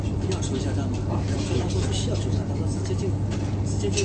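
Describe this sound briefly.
Steady low hum and rumble of a moving passenger vehicle heard from inside the cabin, with passengers talking faintly in the background.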